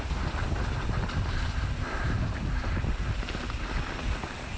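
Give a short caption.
Wind buffeting a helmet-mounted camera's microphone on a fast mountain-bike descent, over a steady low rumble of tyres on a wet dirt trail.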